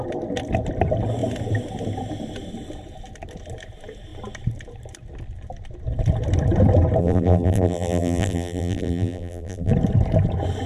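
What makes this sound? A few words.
diver bubbles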